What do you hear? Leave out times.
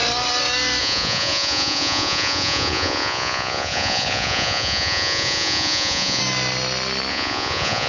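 Nitro engine and rotor blades of a large radio-controlled helicopter flying 3D aerobatics. The pitch keeps rising and falling as the engine loads and the helicopter sweeps past.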